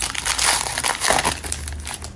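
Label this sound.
card pack wrapper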